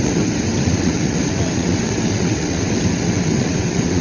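Steady wind noise on the microphone: an even low rumble with a constant high hiss above it.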